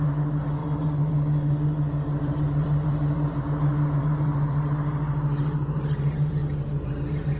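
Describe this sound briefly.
A steady low motor hum, holding one even pitch, over a light hiss.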